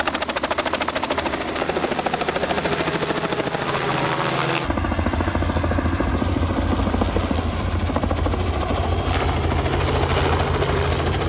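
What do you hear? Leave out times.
Small helicopter's rotor beating steadily as it flies low.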